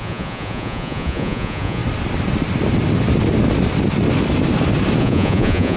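Jet aircraft engine approaching, its high whine and rumble growing steadily louder; near the end the whine starts to drop in pitch as the jet passes.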